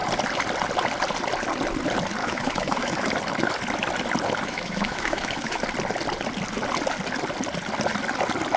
La Calera, Cundinamarca, Colombia - Colibries y varios pàjaros cantando.
En una Ericacea se reunen carias aves en sus perchas.